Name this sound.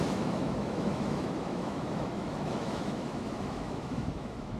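ocean waves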